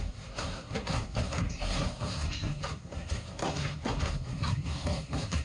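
Hands kneading a large mass of bread dough in a flour-filled wooden trough: quiet, irregular soft pats and rustles of dough and flour, with one sharper pat about three seconds in.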